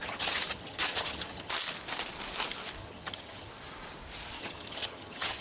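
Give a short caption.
Footsteps through dry undergrowth, with bare twigs and branches rustling and crackling against the walker.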